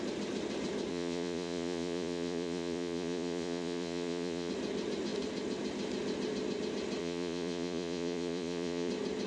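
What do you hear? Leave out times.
JNR Class DE10 diesel-hydraulic locomotive's V12 diesel engine running as the locomotive moves slowly past at close range.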